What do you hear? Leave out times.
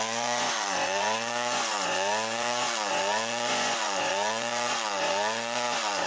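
Stihl chainsaw running at full throttle while ripping lengthwise through a trembesi log.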